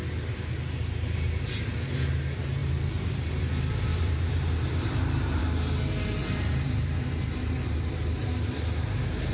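GE ES44C4 diesel locomotives' V12 engines working under load, a steady deep rumble that grows louder about halfway through as the units come alongside a slowly rolling loaded hopper train. Two short sharp clicks come about one and a half seconds in.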